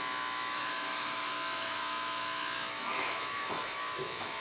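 Corded electric hair clippers buzzing steadily while shaving a head of long hair, stopping right at the end.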